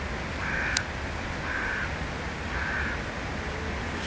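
A bird gives three short, harsh calls, evenly spaced about a second apart, over a steady low rumble. A single sharp click comes about a second in.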